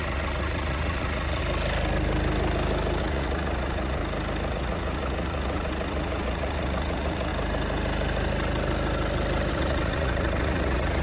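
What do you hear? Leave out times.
2015 Volkswagen Golf TDI's 2.0-litre four-cylinder turbo diesel idling steadily, heard from the open engine bay.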